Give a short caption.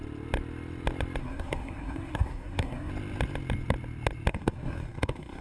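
Quad bike (ATV) engine running under way across sand dunes, with many sharp knocks and clatter from riding over the bumps.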